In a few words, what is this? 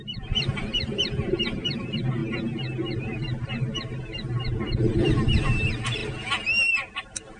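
bird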